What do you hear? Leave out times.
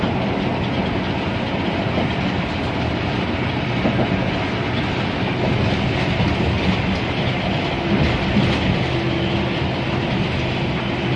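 Inside a coach bus cruising at highway speed: a steady drone of engine, tyre and road noise, with rattling from the cabin and a few louder knocks.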